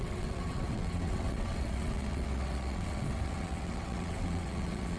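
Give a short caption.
Truck-mounted crane's engine running steadily as it hoists a railway bogie, a low, even hum.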